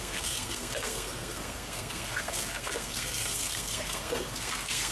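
Kitchen faucet running into a stainless steel sink while a plastic mixing bowl is rinsed out under the stream, water splashing off the bowl, with a few short knocks and splashes as the bowl is handled.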